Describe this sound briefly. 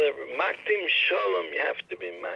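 Speech only: a man talking continuously, with no other sound standing out.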